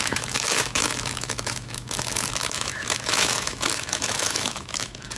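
Clear plastic bag crinkling and crackling in irregular rustles as it is handled and pulled open, dying away near the end.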